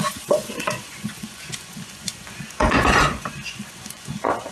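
A wooden spatula scrapes and taps a frying pan as curry is emptied into a bowl. About two and a half seconds in, a loud clunk comes as the pan is set down on the gas stove's iron grate. A few lighter scrapes follow.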